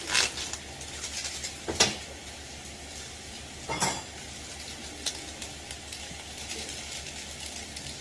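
Bean sprouts and carrots sizzling in a frying pan, with a steady crackle. A few sharp clatters of a utensil against the pan come about half a second, two and four seconds in.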